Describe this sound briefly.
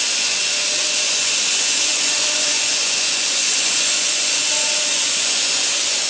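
Spindle of a BCAM BCM2030S four-spindle CNC router running at speed while its bit engraves an outline into plywood: a steady, even hiss with faint steady tones.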